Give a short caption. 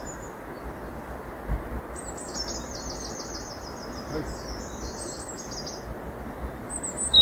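A small songbird singing several short phrases of fast, high-pitched trilled notes, over a faint low rumble.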